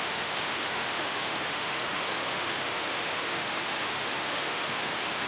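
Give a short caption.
Heavy rain falling steadily: an even, unbroken hiss, with water running and dripping off a roof's edge.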